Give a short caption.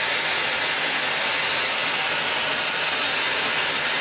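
A glassworking hand torch's flame hissing in a steady, unbroken rush as it heats the glass.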